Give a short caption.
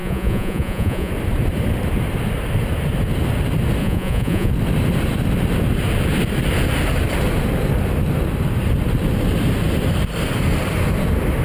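Steady rush of wind buffeting the microphone of a camera riding on a moving bicycle, mixed with the noise of cars driving alongside in street traffic.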